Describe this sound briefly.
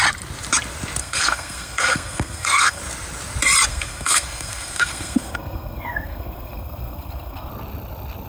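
Diced fat sizzling in a large wide steel pan, with a metal spoon scraping and stirring against the pan in repeated strokes.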